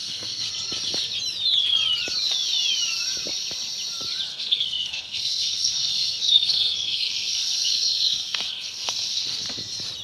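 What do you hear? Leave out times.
Birds chirping and calling, with many quick falling whistles and short chirps repeating again and again.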